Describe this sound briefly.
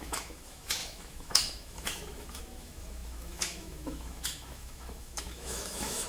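Close-up eating sounds: irregular wet mouth clicks and smacks from chewing, with fingers squishing and mixing rice on a plastic plate.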